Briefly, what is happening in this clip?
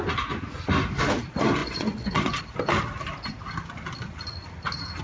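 A beagle chewing and batting an empty plastic Coke bottle on a tile floor: irregular plastic crackles, clicks and knocks.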